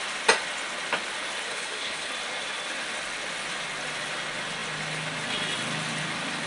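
Tilapia pieces simmering in a thick spiced gravy in a frying pan, a steady bubbling sizzle. Two sharp clicks come about half a second and just over a second in, and a low steady hum joins about five seconds in.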